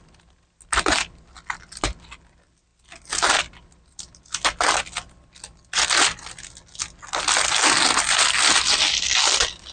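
A plastic sack being cut and torn open: a series of short crinkling rips, then a longer stretch of tearing and rustling about seven seconds in.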